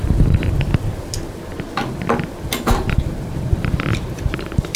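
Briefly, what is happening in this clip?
Irregular light clicks, ticks and scratches of Super 8 film being pressed and worked onto the nail pins of a wooden splicing jig.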